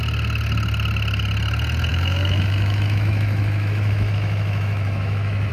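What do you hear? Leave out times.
International 184 compact tractor's engine running just after starting.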